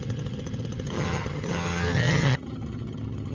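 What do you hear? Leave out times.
Two-stroke engine of a Fubag FPT 43 petrol brush cutter, just started, running steadily.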